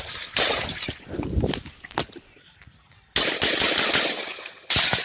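Rifle gunshots from the rally shooter, recorded on a phone in the crowd near the shooter. About five loud, sharp shots come unevenly over six seconds, each trailing off in a long echo.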